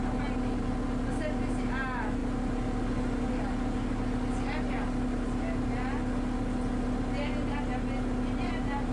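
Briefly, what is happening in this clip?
Steady machine hum with a constant low drone, from equipment and power running in a mobile laboratory truck, with faint voices underneath.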